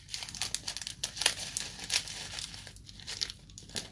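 Small foil sachet of crispy noodle topping crinkling with many irregular crackles as it is squeezed and shaken empty over the cup.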